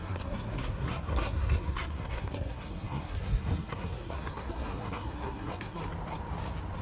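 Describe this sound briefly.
Footsteps on a dirt and root trail with brush rustling, many small crunches and clicks over a steady low rumble of movement and wind on a body-worn microphone. A dog can be heard close by.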